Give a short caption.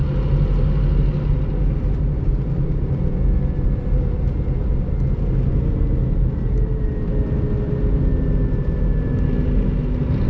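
Scania K360IB coach's DC13 straight-six diesel engine running steadily, its low drone rising and falling in pitch a few times.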